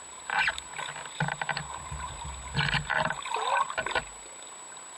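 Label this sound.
water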